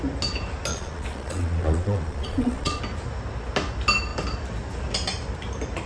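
Chopsticks and spoons clinking and tapping against ceramic bowls and plates as people eat, in scattered short clinks, some with a brief ring.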